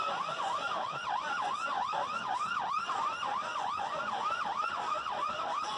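Siren-style whooping played at high volume through a Fiat Strada's car-audio rig of large speakers and tweeters. It is a rapid wail that dips and rises about three times a second, then settles into one long, slowly rising tone near the end.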